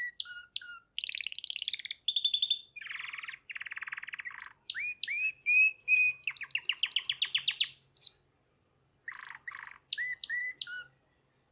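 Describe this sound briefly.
Domestic canary singing: a few single chirps.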